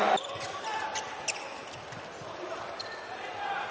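Handball court sound: the ball bouncing on the hall floor, with short knocks and faint squeaks, in a large echoing sports hall. A loud voice-like sound cuts off abruptly less than half a second in.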